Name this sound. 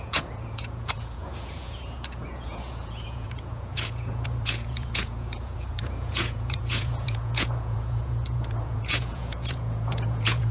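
ferro rod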